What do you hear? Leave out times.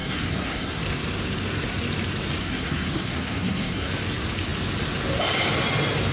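Steady, even patter of rain.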